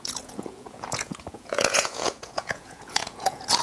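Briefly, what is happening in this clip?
A person eating carbonara spaghetti right at the microphone.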